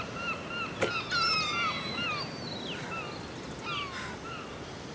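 Birds chirping: many short, arched calls repeated in quick series, with a few falling whistles, over a faint steady outdoor hiss. A single sharp click about half a second in.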